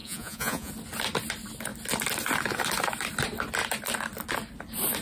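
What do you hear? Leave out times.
Thin plastic sweet packaging crinkling and rustling as it is handled and turned in the fingers, a run of irregular crackles.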